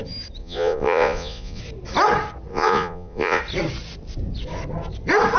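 A dog barking: single barks about a second apart, then a quicker run of three near the end.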